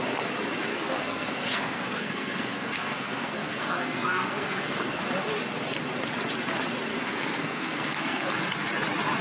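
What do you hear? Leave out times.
Indistinct background voices of people talking over steady outdoor noise, with a thin, high, steady whine.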